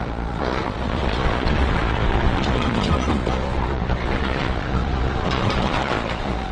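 A tram's wheels knock once over the rail crossing diamond, then a steady rush of road traffic follows with a few scattered clunks.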